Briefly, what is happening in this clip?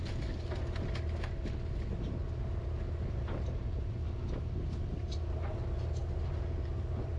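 Party fishing boat's engine running with a steady low drone and hum. Scattered sharp clicks and knocks sound over it throughout.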